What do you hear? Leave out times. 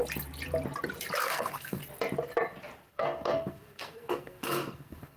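A ladle stirring water into a spiced potato mixture in a pressure cooker: the liquid sloshes, and the ladle clinks and scrapes against the pot's metal sides again and again.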